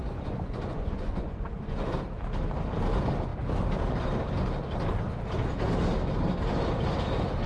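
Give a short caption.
Steady rumble of a vehicle driving over a rough dirt road, tyres on loose stones and ruts.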